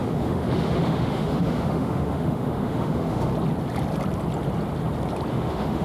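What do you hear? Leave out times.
Wind buffeting the microphone over choppy sea water.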